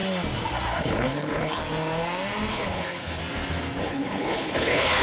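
Historic rally cars, a Ford Escort and a Porsche 911, driven hard: engines revving up and falling back several times through gear changes. Near the end comes a louder rush of engine and tyre noise as a car passes close, cut off suddenly.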